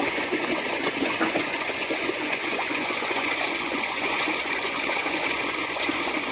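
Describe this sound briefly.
Koi slurping and sucking floating food pellets at the pond surface.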